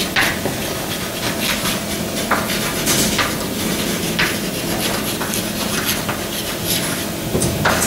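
Chalk writing on a blackboard: faint, irregular scratches and taps as each stroke of the chalk is drawn.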